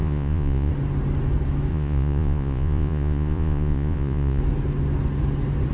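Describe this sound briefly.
Steady drive noise inside a moving car's cabin: engine and tyres running on a wet road, with a constant low hum and no change in pace.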